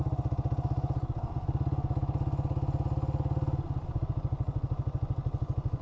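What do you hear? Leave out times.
Yamaha R15's single-cylinder four-stroke engine running at low road speed with an even, rapid pulse.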